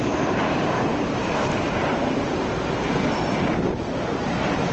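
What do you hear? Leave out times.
Loud, steady jet-engine noise of a twin-engine Boeing 767 airliner climbing out after takeoff close overhead.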